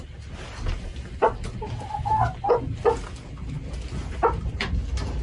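Icelandic chickens clucking: a few short, sharp clucks and one longer, wavering call about two seconds in.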